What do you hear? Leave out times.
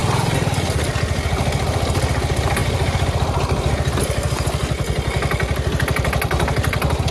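Suzuki Gixxer SF single-cylinder engine running as the motorcycle is ridden along a dirt trail.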